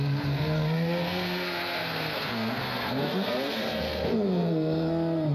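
Rally car engine at high revs on a stage. The engine note holds, dips about halfway through, rises and falls again, then drops steeply near the end.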